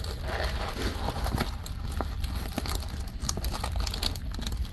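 Plastic cover film on a diamond painting canvas crinkling and crackling as it is handled, with scattered small clicks.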